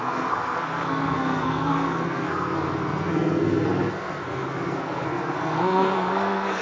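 Road traffic: vehicle engines running along a street. One engine is heard for about three seconds, and another rises in pitch near the end.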